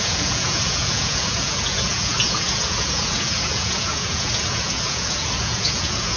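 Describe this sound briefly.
Steady hiss of running water, even and unbroken, brightest in its upper range, with a few faint ticks.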